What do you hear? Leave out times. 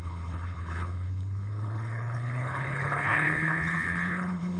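MV Agusta F4 inline-four sportbike engine heard from the rider's seat, its pitch rising and falling repeatedly as the rider accelerates and rolls off the throttle through a run of bends.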